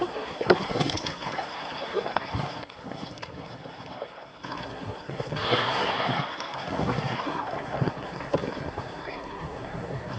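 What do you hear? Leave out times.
Kayak paddle strokes splashing through choppy water, with water slapping against the hull, and gusty wind buffeting the microphone.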